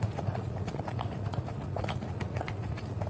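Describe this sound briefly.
Close-up chewing of a mouthful of corn-shaped wafer ice cream bar, many small irregular clicks of the wafer shell and ice cream in the mouth.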